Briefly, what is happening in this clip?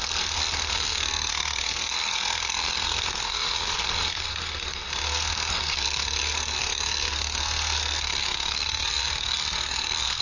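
Junior dirt kart's small single-cylinder engine running flat out at racing speed, heard from onboard over a heavy low rumble of wind on the microphone. The sound holds steady with a few brief dips in loudness.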